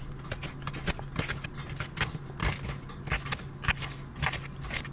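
Crinkle-cut knife slicing through raw sweet potato down onto a bamboo cutting board: a run of short sharp cuts and knocks, about three a second, unevenly spaced.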